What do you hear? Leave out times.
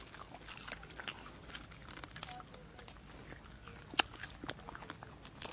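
Dog chewing dry carob pods: faint scattered crunches and clicks.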